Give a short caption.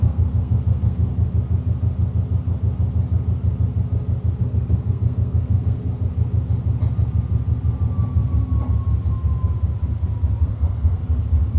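BART Fleet of the Future train car running on the track, heard from inside the car as a loud, steady low rumble.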